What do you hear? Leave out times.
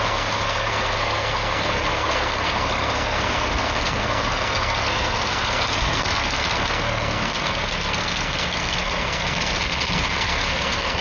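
Truck-mounted crane's engine idling steadily throughout.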